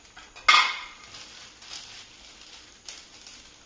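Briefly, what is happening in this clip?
Plastic packaging and bags rustling and crinkling as they are handled.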